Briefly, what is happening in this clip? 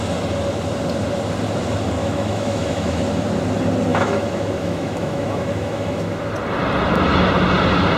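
Passenger boat's engine running with churning water and wind noise, heard from on board.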